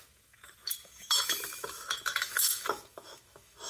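Small ratchet wrench working the bolts of a Polaris Sportsman 570 ATV brake disc, giving scattered metal clicks and clinks. One clink about a second in rings briefly.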